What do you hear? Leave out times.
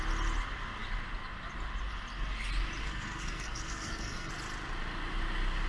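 Go-kart running around the track.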